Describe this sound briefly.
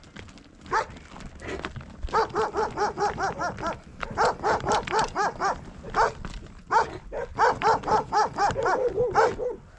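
A dog barking again and again in quick runs of short barks.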